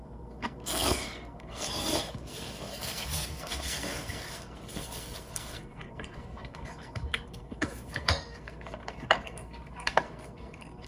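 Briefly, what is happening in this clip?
Close-up eating of a bowl of instant ramen with dumplings: chewing.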